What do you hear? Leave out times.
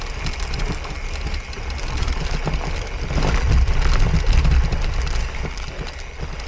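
Cyclocross bicycle ridden over rough ground.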